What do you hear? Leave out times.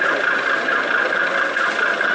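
Sound-fitted model diesel locomotive running slowly, its sound decoder playing a diesel engine ticking over through a small onboard speaker: steady and thin, with no deep bass. Crowd chatter mixes in underneath.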